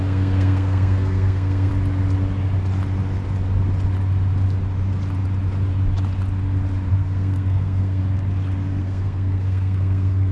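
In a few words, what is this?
motor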